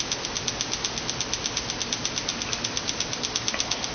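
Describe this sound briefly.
Homemade Franklin electrostatic motor, its ping-pong-ball rotor on drinking-straw spokes spinning under 25 kilovolts from a voltage multiplier, making a rapid, even ticking.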